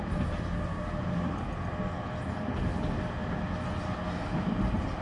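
JR East E231-1000 series electric train running, heard from inside the car: a steady rumble of wheels on rail with a thin whine from the traction motors and inverter.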